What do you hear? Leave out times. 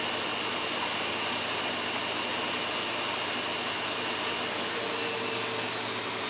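Samsung WF8804RPA washing machine in its final spin at 800 rpm, the load balanced: a steady high motor whine over the noise of the spinning drum.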